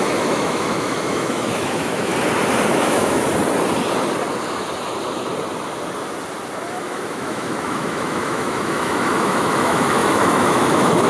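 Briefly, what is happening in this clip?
Ocean surf breaking on a sandy beach.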